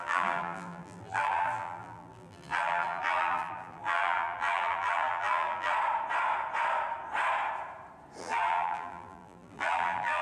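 Small dog barking over and over in rapid runs of sharp barks, with brief pauses between the runs.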